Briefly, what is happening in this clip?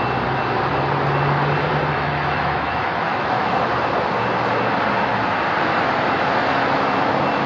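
Road traffic on a multilane boulevard: a steady rush of tyres and engines from passing cars and pickups.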